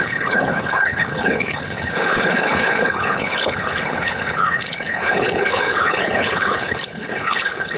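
Hand-turned stone quern (chakki) grinding whole urad beans into split dal: a continuous gritty grinding of stone on stone and grain, rising and falling in level.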